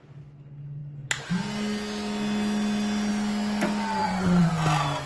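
An electric motor on a homemade CNC router, switched on at the power strip: it starts suddenly about a second in and runs with a steady hum and whine, then its pitch falls near the end as it spins down.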